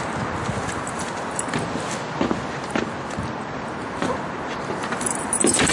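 Light metallic jingling with soft footsteps, from a dog walking at heel on a paved path. A short, louder burst of high-pitched sound comes near the end.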